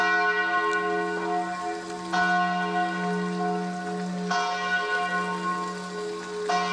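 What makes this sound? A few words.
church bell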